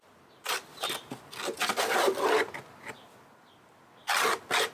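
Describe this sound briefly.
Repeated scraping and rubbing strokes as thick pond-mud slurry is scraped out of a plastic flowerpot into another pot. They come in three spells after a quiet start.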